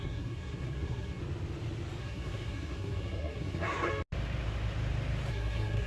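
A vehicle engine idles with a steady low hum, and a short horn toot sounds about four seconds in. Right after, there is a sudden break, and a louder engine hum follows.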